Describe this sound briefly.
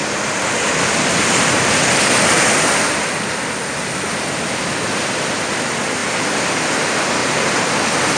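Rough, stormy sea surf.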